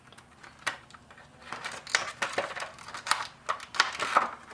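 Plastic retail packaging being pulled open by hand, with irregular crinkling and crackling that gets busier in the second half.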